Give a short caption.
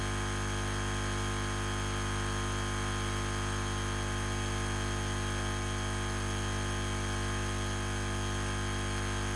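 A loud, unchanging hum over a steady hiss, with several fixed pitches held throughout. It is a constant machine or electrical background noise.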